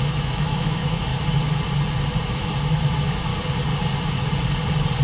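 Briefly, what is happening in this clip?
Waterfall rushing, a steady low rumble of falling water that never lets up.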